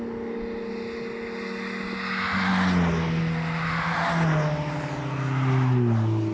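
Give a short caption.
A convoy of Ferrari sports cars driving past one after another, each engine's pitch dropping as the car goes by, with tyre and wind noise swelling at every pass.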